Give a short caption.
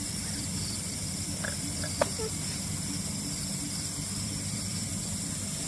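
Steady high-pitched night insect chorus over a constant low hum, with a couple of faint short chirps.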